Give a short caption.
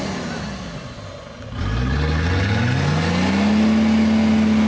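Nissan 4x4's engine revving hard under load in deep mud.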